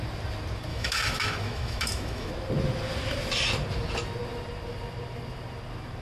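A few clicks and light clatters of small plastic and metal printer parts being handled, over a steady low hum.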